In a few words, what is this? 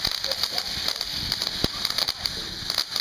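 firework fountain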